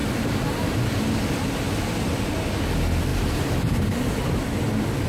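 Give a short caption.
Steady rumble and rush of a slowly moving vehicle, with wind on the microphone.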